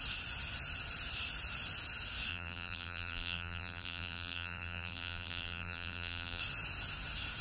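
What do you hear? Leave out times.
A steady, high-pitched insect chorus with several layered bands of shrill buzzing, going on without a break.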